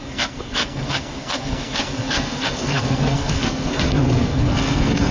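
Bee smoker's bellows puffing in a quick regular series, about two puffs a second, over the steady buzzing of a colony of giant honeybees. The buzzing grows louder about four seconds in as the smoked bees take to the air.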